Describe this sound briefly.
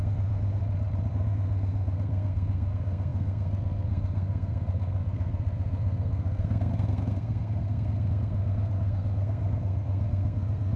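Cruiser motorcycle engine running steadily at idle to low speed, a low even pulsing hum with no revving, as the bike creeps along in slow traffic.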